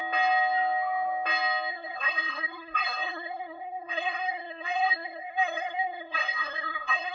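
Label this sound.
church bell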